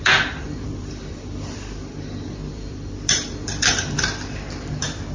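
A steel spoon clinking against a stainless steel pan as soya sauce is spooned in: one clink just after the start, then a few more between about three and five seconds in.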